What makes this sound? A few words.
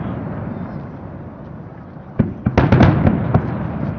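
fireworks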